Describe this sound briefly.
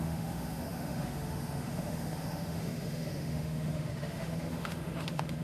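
Handheld gas torch flame heating a glass test tube.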